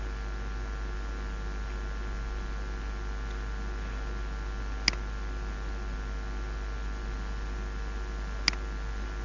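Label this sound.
computer mouse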